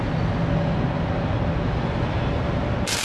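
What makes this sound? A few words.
firecracker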